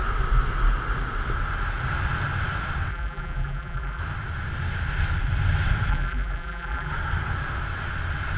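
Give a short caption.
Wind rushing over the camera's microphone in paraglider flight.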